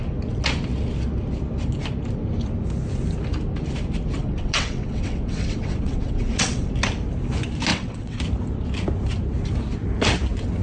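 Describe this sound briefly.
Interlocking plastic Air Drain turf-base grid tiles clicking and snapping as they are pressed down and locked together on a hard tile floor.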